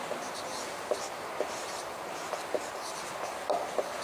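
Marker pen writing on a whiteboard: faint scratchy strokes with several short clicks, the loudest shortly before the end.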